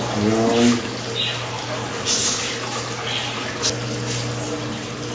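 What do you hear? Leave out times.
Hand-pump spray bottle misting water onto hair.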